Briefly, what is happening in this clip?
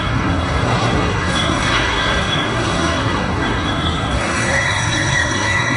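Electric rail transfer cart rolling along steel floor rails under a loaded board rack, with a steady rumble and a thin high whine.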